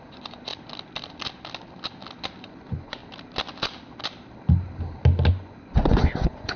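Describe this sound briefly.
3x3 Rubik's cube being turned quickly by hand, its plastic layers clicking and clacking in a rapid, irregular series.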